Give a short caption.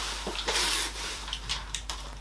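Shredded packing paper rustling and crinkling inside a cardboard box as hands dig through it, in short irregular rustles with a few light taps.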